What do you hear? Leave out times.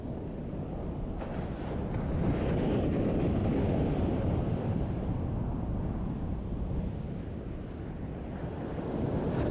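Ocean surf breaking and washing up a sandy beach.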